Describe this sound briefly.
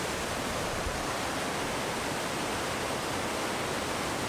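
Waterfall pouring: a steady, loud rush of water.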